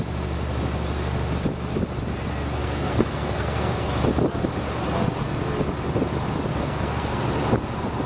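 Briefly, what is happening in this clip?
River boat's engine running steadily, heard from on board.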